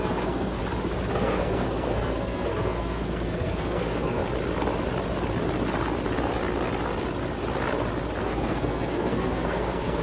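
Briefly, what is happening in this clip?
Helicopter hovering low overhead: a steady, loud rotor and engine noise with no break.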